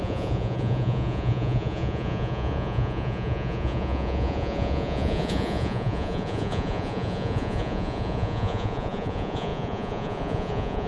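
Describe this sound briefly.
Passenger-cabin sound of a MAN Lion's City G articulated city bus under way: a steady low engine and drivetrain drone with a faint high whine that slowly rises and falls.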